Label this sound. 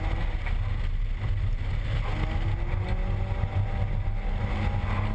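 car engine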